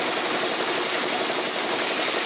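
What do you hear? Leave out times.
Motorised ice-crushing machine running steadily with a loud mechanical noise and a high steady whine, grinding a block of ice into crushed ice.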